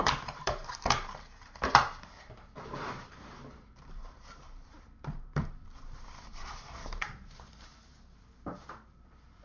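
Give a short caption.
Hands handling and opening a trading-card box and its small cardboard inner boxes: irregular taps, scrapes and rustles of cardboard, with clicks of plastic card holders.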